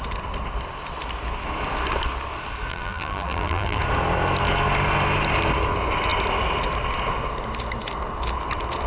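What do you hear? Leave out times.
Motorcycle riding on wet pavement, with a steady engine rumble under wind and road noise.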